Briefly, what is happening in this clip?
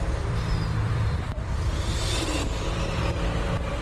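Car engine running and road noise heard from inside the cabin while driving in traffic, with a steady low drone and the revs rising and falling now and then.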